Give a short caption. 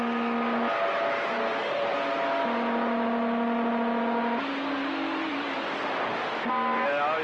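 Radio receiver on a busy CB channel: several faint, garbled voices overlapping under constant static.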